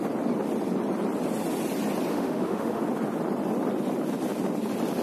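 Sea surf breaking and washing in over shallow water, mixed with wind on the microphone: a steady rushing noise.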